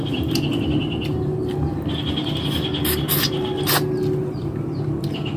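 Trains of rapid, high-pitched chirping, each lasting about a second and coming back every couple of seconds, over a steady low hum, with a few sharp clicks, the loudest about four seconds in.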